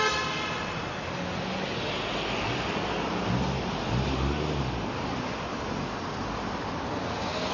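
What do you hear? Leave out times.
City street traffic, with motor vehicles passing steadily.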